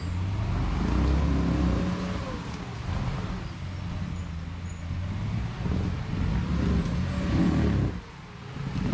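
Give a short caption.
Off-road 4x4's engine revving up and down under load, the revs rising and falling repeatedly as it works to climb a steep rocky, rutted step.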